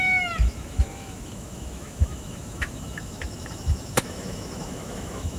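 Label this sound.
animal call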